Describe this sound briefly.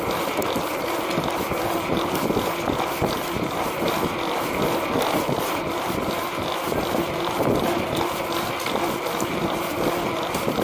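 Steady rolling noise of a small wheeled ride on a concrete sidewalk, with wind on the microphone and scattered short clicks and knocks from the pavement.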